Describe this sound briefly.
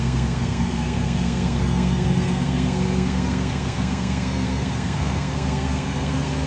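Scania K340EB coach's diesel engine heard from inside the passenger cabin, with road noise.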